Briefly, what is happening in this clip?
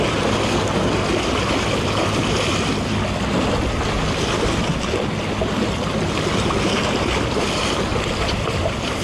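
Sea waves washing against a concrete seawall and tetrapod blocks, with wind buffeting the microphone and a few small clicks of handling.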